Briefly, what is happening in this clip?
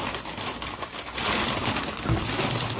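Terra Sahara bioactive soil substrate poured from its bag into a glass tank: a dense, rapid patter of soil and grit landing.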